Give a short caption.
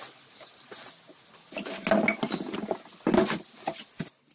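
Small metallic clicks and clinks of a T-handle socket wrench and bolts on an aluminium motorcycle-engine clutch cover as its bolts are undone.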